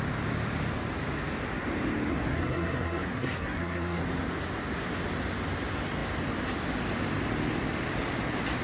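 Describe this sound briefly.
Steady road traffic on a busy city avenue: engine hum and tyre noise from passing cars and buses.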